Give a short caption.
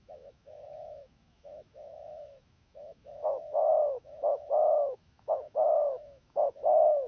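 Spotted dove giving its excited bowing coo ('gù').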